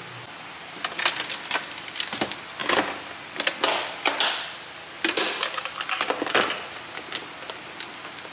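A lunch box being packed: stainless steel food containers knocking and scraping into a plastic case for several seconds, followed by a few lighter clicks of the plastic lid clips being fastened.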